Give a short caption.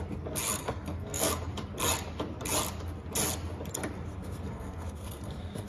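Hand ratchet with a 10 mm socket backing out a bolt.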